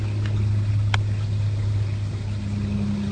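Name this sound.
motor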